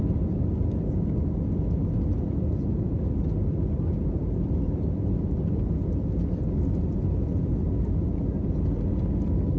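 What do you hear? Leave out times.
Steady low rumble of an airliner's engines and airflow, heard inside the passenger cabin, with a faint steady whine.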